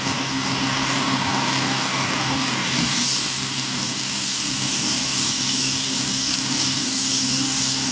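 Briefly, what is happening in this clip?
CNC gantry mill spindle running at 8,000 RPM while a two-flute end mill cuts a full-width slot in aluminum plate.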